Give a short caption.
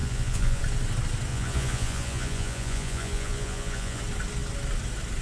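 Road traffic heard from a motorcycle.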